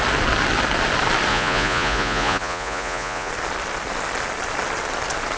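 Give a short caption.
Steady rain falling on wet ground and stone walls, a constant even hiss.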